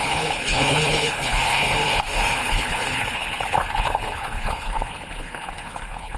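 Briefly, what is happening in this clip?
Motocross bike engine heard close up from the rider's helmet camera, revving up and down continuously as the throttle opens and closes through the corners and straights.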